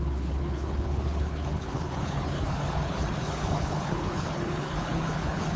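Engine and road noise of an amphibious Duck tour vehicle, an original WWII-era DUKW, driving along a road: a loud, continuous drone mixed with wind rushing past the open sides. About one and a half seconds in, the lowest engine note drops away and a slightly higher drone takes over.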